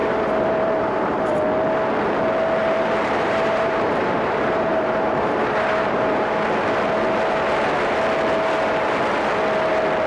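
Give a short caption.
Electric pusher motor of a Multiplex EasyStar foam RC plane whining steadily, heard through heavy wind rush on the onboard phone's microphone.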